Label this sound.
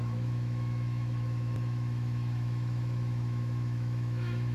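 sweeper engine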